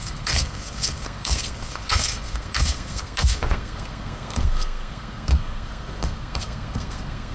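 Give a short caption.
A deck of oracle cards shuffled by hand.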